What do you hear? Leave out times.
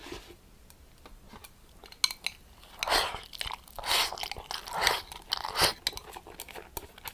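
Close-up chewing of sukiyaki and rice, soft wet mouth sounds with many small clicks.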